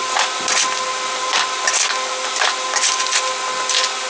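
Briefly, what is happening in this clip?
Digging in rocky ground by hand.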